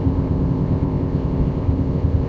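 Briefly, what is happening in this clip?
Steady low road and wind rumble of a car driving at speed, heard from inside the car.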